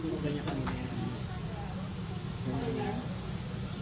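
Meat sizzling on a tabletop Korean barbecue grill as a steady hiss, under murmured conversation around the table, with a couple of light clicks a little under a second in.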